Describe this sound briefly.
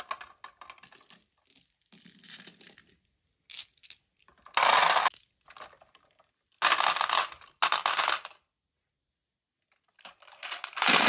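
Glass marbles clattering against each other and the hard plastic bed of a toy dump truck as they are loaded and tipped.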